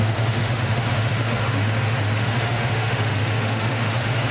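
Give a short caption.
Ford Mustang engine idling steadily with a low, even exhaust note.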